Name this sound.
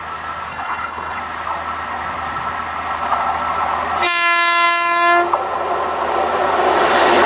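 train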